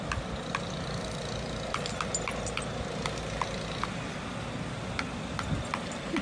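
About a dozen light, sharp clicks with a slight metallic ring, at irregular intervals over a faint steady hiss.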